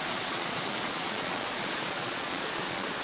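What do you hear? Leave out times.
A small mountain stream tumbling over rocks in a little cascade: a steady, even rush of water.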